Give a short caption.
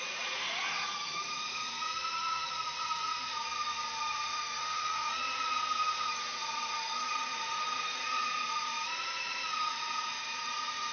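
NewBeeDrone CineMah ducted micro quadcopter's motors and props whining steadily during its first hover test.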